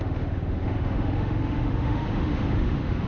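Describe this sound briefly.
Motorcycle engine running steadily at low speed on a ride along a dirt track, with a few brief rattles now and then from the rough surface.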